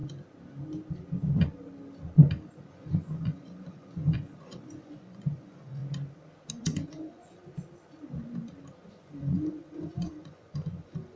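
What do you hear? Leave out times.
Scattered small clicks and taps of hands working a hard disk drive and its circuit board on a wooden table, handling small screws and a screwdriver.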